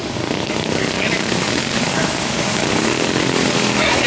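Small single-cylinder flathead go-kart engine running steadily at low speed as the kart rolls slowly after the finish.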